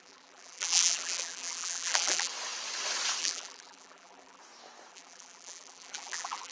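A 4,200-pound magnet-fishing magnet on a rope splashes into a creek about a second in, with a few seconds of water splashing. It then quiets to a few light ticks as the rope is hauled back.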